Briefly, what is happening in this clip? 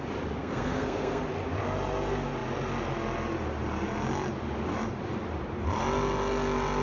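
Monster truck supercharged V8 engines running and revving, with the engine pitch sweeping up and down several times as the throttle is worked.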